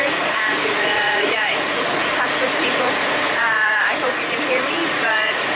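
A woman talking over a steady rush of wind on the microphone on the open deck of a moving ferry.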